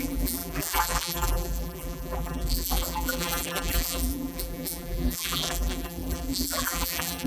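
Wooden topwater musky lure pulled through bathtub water on a line: its small metal kicker blade clicks against the spinning prop amid light splashing. The irregular clicks and splashes are loudest about a second in and near the end, over a steady low hum.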